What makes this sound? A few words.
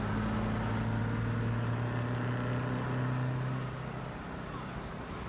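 diesel truck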